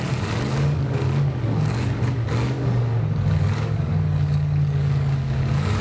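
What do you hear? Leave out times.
Several full-size pickup truck engines revving up and down over one another as demolition derby trucks drive and ram each other.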